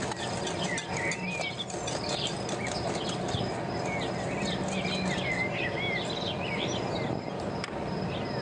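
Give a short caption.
Wire whisk beating cake batter in a glass bowl, a continuous rhythmic scraping, over steady birdsong with many quick chirps.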